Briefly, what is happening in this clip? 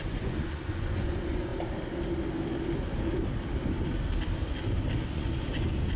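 Wind buffeting the microphone of a camera carried on a moving bicycle, over a steady low road-and-traffic rumble. A faint steady hum comes and goes underneath.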